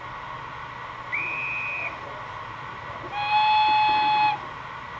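Sound decoder of a Märklin 37575 model DB E 03 001 electric locomotive playing signal sounds over a steady hum: a short high whistle about a second in, then a longer, louder, lower horn blast about two seconds later.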